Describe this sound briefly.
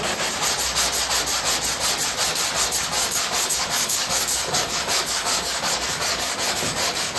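Long hand sanding block with 180-grit paper rasping over body filler on a car's steel quarter panel, in quick, even back-and-forth strokes that level off the filled weld seam.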